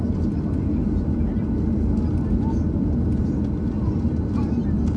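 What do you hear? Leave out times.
Steady low rumble inside an airliner cabin over the wing: a Boeing 737's engines running at taxi power while the jet rolls along the taxiway.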